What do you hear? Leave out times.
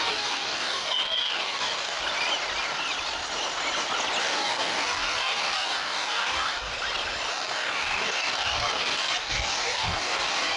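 Electric radio-controlled off-road race cars running on a dirt track, their motors giving a high wavering whine over a constant rushing noise.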